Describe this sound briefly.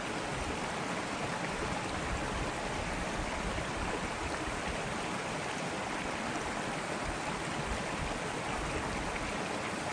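Small forest brook running steadily, its water splashing and rushing over a low rocky cascade.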